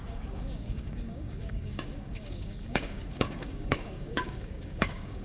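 Badminton rackets striking a shuttlecock back and forth in a fast rally: sharp, crisp hits start about one and a half seconds in and come roughly every half second, about seven in all.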